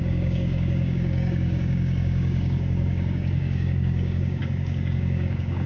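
A steady, low engine drone at constant speed, with a few faint clicks.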